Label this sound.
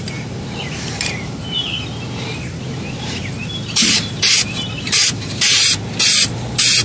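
spray paint can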